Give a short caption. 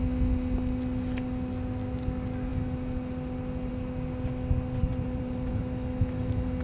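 Steady machine hum with a strong low tone, a sharp click as it begins and a few faint knocks over it.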